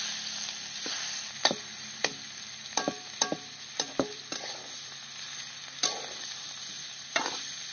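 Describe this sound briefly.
Diced potatoes sizzling as they fry in an iron kadai.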